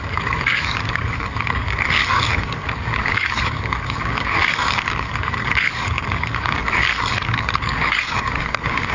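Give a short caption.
Dishwasher in its wash cycle: water jets spraying and splashing over the racks and dishes, a steady hiss with uneven surges, and a low hum underneath.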